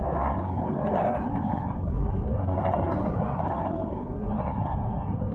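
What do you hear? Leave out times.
Kalinin K-5 airliner's propeller engine droning steadily in flight.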